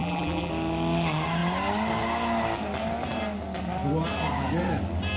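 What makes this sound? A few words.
race car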